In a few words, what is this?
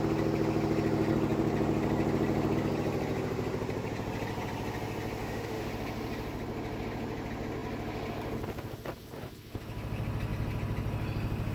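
truck engine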